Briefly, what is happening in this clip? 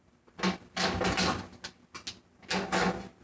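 A new snare drum head being fitted onto the snare shell by hand: irregular knocks and plastic clatter as the head and its rim are set in place.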